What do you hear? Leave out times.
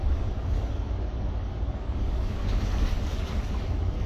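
Wrightbus GB Hawk single-deck bus under way, heard from inside the rear of the saloon: a steady low rumble of engine and road.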